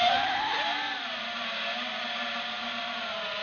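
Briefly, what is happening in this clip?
FPV quadcopter's electric motors and propellers whining, the pitch rising and falling with the throttle.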